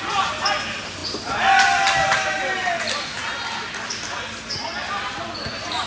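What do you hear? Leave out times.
Indoor volleyball gym din: players' shouts and chatter over repeated slaps of hands hitting the ball and balls bouncing on the court floor.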